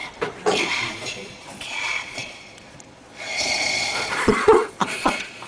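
A person in the vocal booth making odd wordless noises with the voice and breath, heard over the studio monitor speaker. There are two long, rough, breathy noises, about half a second in and near the middle, then a few short low grunts just before the end.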